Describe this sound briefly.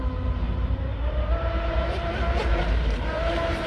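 Radio-controlled speedboat's motor whining as it runs across the pond, its pitch rising and falling as the throttle changes, over a steady low rumble.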